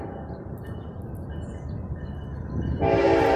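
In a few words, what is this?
train horn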